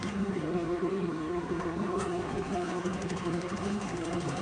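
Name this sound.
wood lathe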